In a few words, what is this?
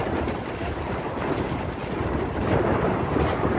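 wind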